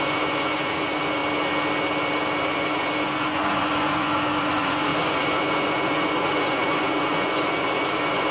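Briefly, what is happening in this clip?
CNC lathe turning a spinning metal workpiece under flood coolant: a steady whir with a constant low hum and a high whine running through it.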